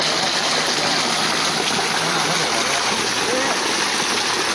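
Stream water pouring steadily through a gap beside a log and net barrier, with faint voices in the background.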